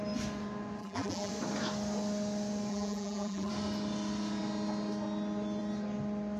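Ride inside a MAZ-203T70 trolleybus in motion: a steady electrical hum from its onboard equipment runs over road noise, with a few knocks and rattles from bumps between one and two seconds in.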